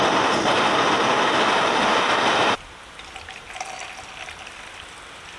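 Gas-canister camping stove burner hissing steadily under a pot, stopping abruptly about two and a half seconds in. After it, faint liquid pouring into a metal camping mug.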